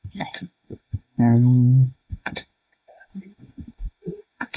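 A few sharp computer mouse clicks, spread out, from navigating between program windows. A short wordless sound from a man's voice comes about one and a half seconds in.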